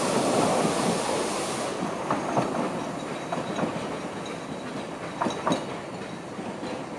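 Narrow gauge railway coaches rolling past and away, wheels clicking over the rail joints, the noise fading steadily as the end of the train recedes. A high hiss drops out about one and a half seconds in.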